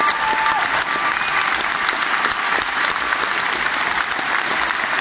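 Concert audience applauding, a dense steady clapping with no let-up.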